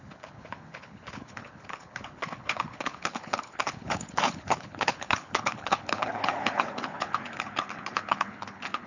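Hoofbeats of a gaited Saddlebred/Tennessee Walking Horse cross on a gravel drive: a rapid, even clip-clop that grows louder as the horse passes close by in the middle, then fades as it moves away.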